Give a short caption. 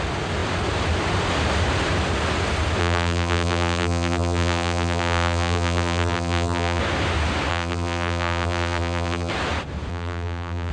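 Sea water and wind rushing past a destroyer under way at speed: a steady rush of water and spray with a low rumble beneath.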